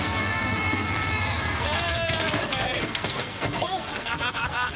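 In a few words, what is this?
roller coaster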